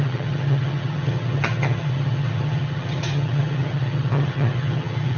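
Steady low motor hum, with a few light clicks near one and a half and three seconds in.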